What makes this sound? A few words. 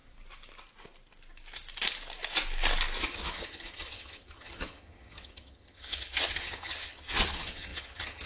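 card pack wrapper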